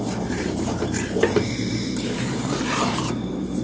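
Wooden spoon stirring a thick caramel mixture in a stainless steel saucepan: faint, irregular scraping and rubbing of the spoon against the pot.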